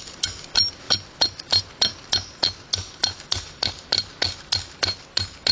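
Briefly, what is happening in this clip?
Billhook blade striking a metal wire peg, driving it into the ground.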